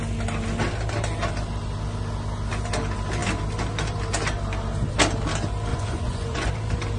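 Excavator diesel engine running steadily, with scattered metallic clanks and knocks from the machine at work; one sharper knock about four and a half seconds in.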